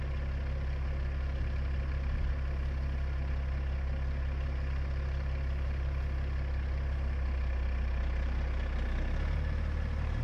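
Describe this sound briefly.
Caterpillar diesel engine of a Kenworth T800H tandem dump truck running steadily at a low idle.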